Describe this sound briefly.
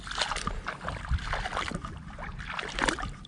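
Shallow water sloshing and splashing in irregular bursts.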